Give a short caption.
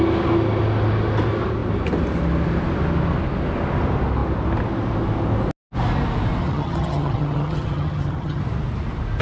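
Road traffic noise: vehicles running.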